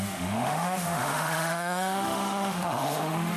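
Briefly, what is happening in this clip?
Rally car engines revving hard on an ice track.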